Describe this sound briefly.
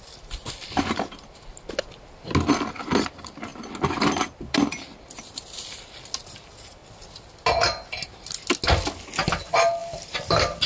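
Metal objects clinking and knocking irregularly, a few strikes ringing briefly.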